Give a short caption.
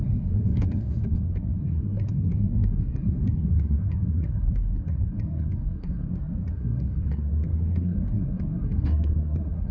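Steady low rumble of a car driving, heard from inside the cabin: engine and tyre noise.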